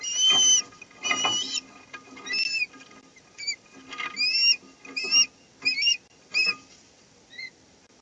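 Ospreys calling at the nest as a fish is delivered: about a dozen high, whistled chirps, the first few long and the later ones short, each rising then falling, the last one faint about seven and a half seconds in.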